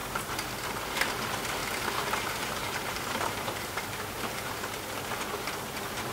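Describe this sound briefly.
Steady rain falling, with many separate drop hits heard as short ticks over a continuous hiss.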